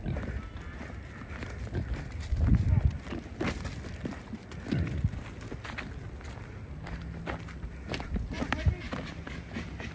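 Hurried footsteps on dry leaf litter and fallen sticks, with irregular rustles and twig snaps and a few heavier bumps about three seconds in.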